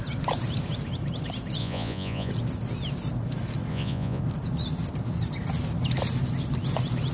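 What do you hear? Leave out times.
Pit bull sniffing and snuffling into a nest of baby rabbits, with short irregular sniffs and rustles in the grass. Small birds chirp in the background over a steady low hum.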